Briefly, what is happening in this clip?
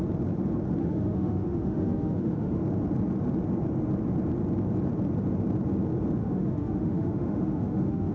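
Airbus A330 airliner touching down and rolling out on the runway, heard from the cabin.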